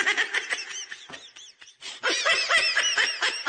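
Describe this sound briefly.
High-pitched cackling laughter.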